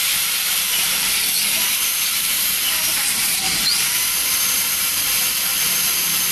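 Electric drill running steadily with a high hiss as its bit bores into a broken steel exhaust stud in the cylinder head, drilling it out so the stud can be extracted.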